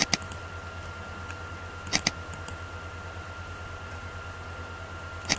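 Computer mouse clicking: three quick pairs of sharp clicks spread a couple of seconds apart, then one more single click near the end, over a faint steady electrical hum.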